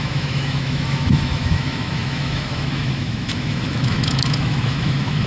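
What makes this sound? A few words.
engine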